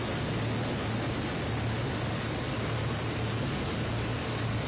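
Steady, loud industrial machinery din in a steel fabrication shop: a constant low hum under an even rushing noise, with no distinct knocks or changes.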